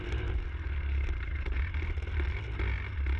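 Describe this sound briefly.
Enduro dirt bike engine running and revving up and down as the bike rides over rough ground, with clattering and scraping from the bike over bumps and a heavy low rumble of wind buffeting the bike-mounted camera microphone.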